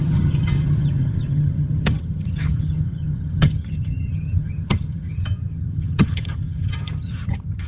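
Steel rebar digging bar jabbed point-down into a pile of broken stone and brick, each blow a sharp crack as the fragments chip and scatter. About six strikes come every second or so, then a few lighter taps near the end.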